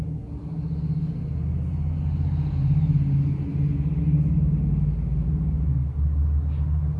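A low rumble that builds from about half a second in, is loudest in the middle and eases off near the end.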